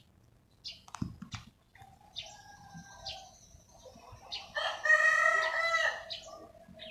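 A rooster crows once, one long call of about a second and a half near the end, with small birds chirping around it.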